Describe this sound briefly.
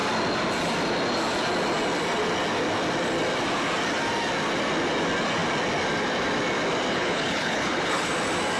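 Container wagons of a Pacific National intermodal freight train rolling steadily past at track level: a continuous loud rumble of wheels on rail, with a thin high wheel squeal coming and going.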